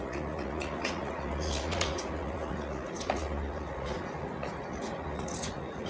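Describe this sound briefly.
A person eating thin egg noodles up close: wet chewing and slurping, with many short sharp mouth clicks and smacks scattered throughout.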